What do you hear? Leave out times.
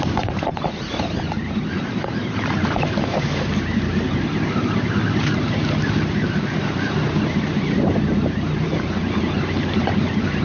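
Wind buffeting the microphone and water washing against a fishing boat's hull, over a steady low hum.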